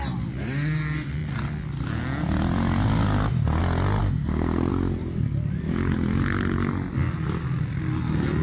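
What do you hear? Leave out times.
Motocross dirt bike engines revving on the track, the pitch climbing and falling over and over as the riders accelerate and back off.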